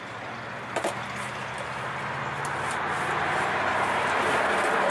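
A knife cutting open the tape of a cardboard box: one sharp knock about a second in, then a rushing noise that grows steadily louder, over a low steady hum.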